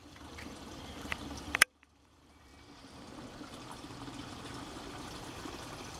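Spring water trickling from a pipe into a large plastic water-cooler bottle, a steady slow fill. A sharp click about one and a half seconds in, after which the sound drops out briefly and fades back in.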